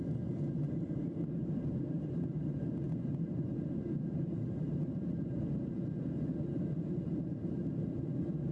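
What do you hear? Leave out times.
Boeing 737's CFM56 jet engines at takeoff thrust, heard inside the cabin over the wing during the takeoff roll: a loud, steady rumble with faint, steady whining tones above it.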